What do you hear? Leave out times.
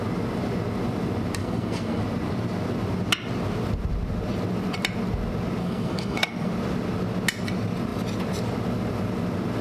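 Metal tongs tossing and turning pasta in a stainless steel sauté pan, with scattered clinks and scrapes of metal on metal, over a steady kitchen hum.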